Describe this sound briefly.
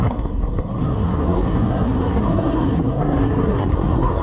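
Dirt bike engine running hard at speed, with a steady rush of wind and tyre noise.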